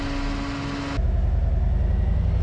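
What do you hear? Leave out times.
Harley-Davidson Road King Special V-twin motorcycle cruising at motorway speed.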